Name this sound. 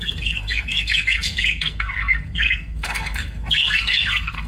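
budgie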